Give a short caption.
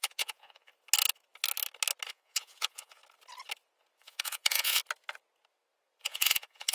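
Steel straightedges scraping, sliding and clinking as they are laid across and lifted off a pine window frame. The sound comes in a string of short bursts with silent gaps between them.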